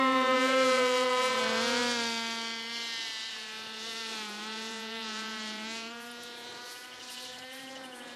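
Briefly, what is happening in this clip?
Propeller motor of a small flying-wing UAV buzzing in flight, its pitch wavering as it manoeuvres.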